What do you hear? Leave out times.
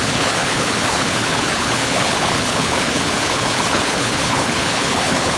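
Steady, even rush of a small rocky forest stream tumbling over rocks in a cascade.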